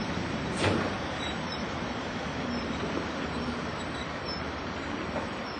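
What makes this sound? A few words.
electric locomotive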